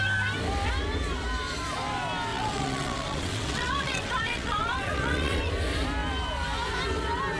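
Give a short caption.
A tour-boat skipper talking over the boat's microphone and loudspeaker, over a low, steady boat motor hum and rushing, churning water.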